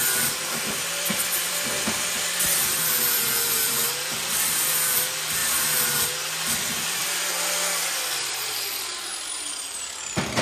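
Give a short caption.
A handheld power tool running steadily on the steel engine mounts.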